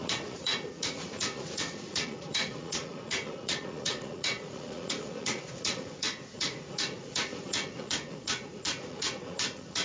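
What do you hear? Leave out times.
Hammer striking a steel acanthus leaf being worked repoussé over a stake.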